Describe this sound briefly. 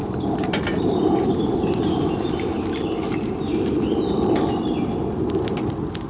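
Twig kindling fire in a metal fire pit crackling, with scattered sharp snaps, over a steady low rumble of wind buffeting the microphone.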